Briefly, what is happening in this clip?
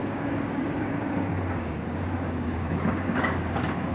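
Hyundai 210-7 crawler excavator's diesel engine running steadily.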